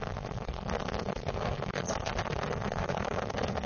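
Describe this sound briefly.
Steady rushing, crackling noise inside a moving cable-car gondola: wind over the microphone through the open window together with the cabin's running noise.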